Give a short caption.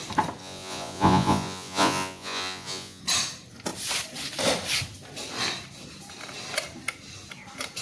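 Irregular clicks, taps and light clattering of plastic and metal from hands handling a TVS XL moped's headlight housing and handlebar controls.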